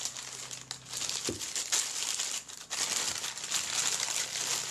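Clear plastic bag of camera parts crinkling and rustling as it is handled, in two long stretches with a brief lull about three seconds in. A soft knock comes about one and a half seconds in.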